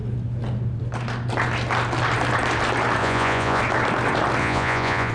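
Audience applauding: the clapping starts about a second in, grows, and carries on steadily.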